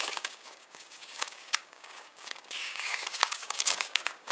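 Paper instruction leaflets being handled and unfolded: rustling and crinkling with many small crackles, getting louder about three seconds in.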